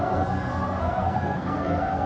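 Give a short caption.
Siren-like wailing.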